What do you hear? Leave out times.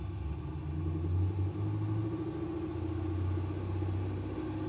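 Chevrolet Camaro SS 6.2-litre V8 running through BBK VariTune adjustable axle-back mufflers, a deep, continuous exhaust note.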